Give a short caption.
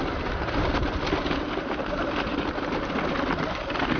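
Sur Ron X electric dirt bike's knobby tyres crunching and grinding over loose rock scree. Small stones clatter in a steady stream of clicks and knocks.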